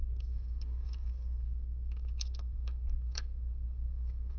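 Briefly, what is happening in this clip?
A steady low hum with scattered small clicks and scratches from metal tweezers working at an iPhone 7's battery adhesive tape and frame.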